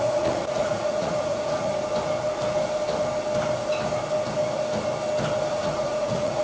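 Treadmill running at walking speed: a steady motor whine and belt hum, with a few soft footfalls on the moving belt.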